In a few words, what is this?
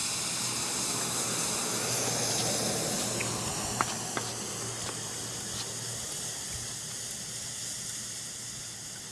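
smoke canister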